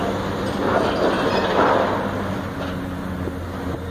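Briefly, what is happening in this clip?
Diesel engine of a high-reach demolition excavator running steadily, a low drone.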